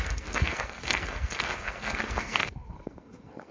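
Footsteps of a person walking, a run of irregular short steps. The sound drops off sharply about two and a half seconds in, leaving only faint ticks.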